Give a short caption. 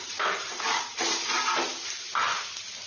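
A metal spatula stirring and scraping a spiced curry mixture sizzling in a frying pan. It starts with a sharp clatter.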